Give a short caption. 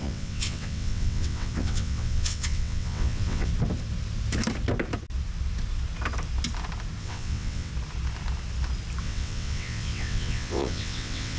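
Wind rumbling and buffeting on the camera microphone.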